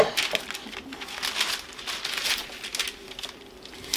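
Thin clear plastic cover film on a diamond painting canvas crinkling as hands lift it and press it flat, smoothing out a crease and air pockets under the film. The crinkling is irregular and dies down near the end.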